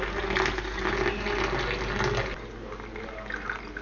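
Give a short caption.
Coffee machine running, with liquid pouring into a cup over a steady machine hum.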